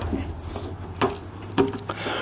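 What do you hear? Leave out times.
A few faint clicks and knocks of a car quarter-window glass, regulator and motor assembly being handled and fitted onto its rollers and tracks, over a steady low hum.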